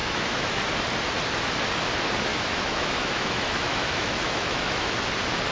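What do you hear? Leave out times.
Steady hiss of band noise and static from a Grundig S350DL shortwave receiver set to AM with the wide filter, tuned to 27.028 MHz in the CB band with no station transmitting.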